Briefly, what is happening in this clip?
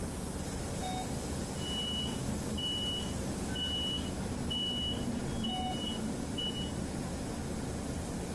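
Scania DC9 nine-litre five-cylinder diesel of a Scania K280UD double-decker bus running, heard from inside the upper deck as a steady low drone.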